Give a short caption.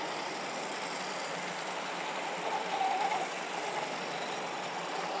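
OO gauge model goods train with a GWR Hall-class steam locomotive model running along the track: its electric motor and wheels on the rails make a steady running noise.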